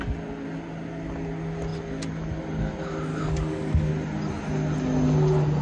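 A car engine hums steadily and grows louder toward the end, as if a vehicle is approaching along the street. Footsteps on the pavement and a few knocks sound over it, the sharpest about three and a half seconds in.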